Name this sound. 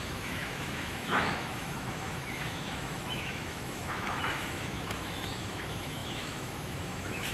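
monkey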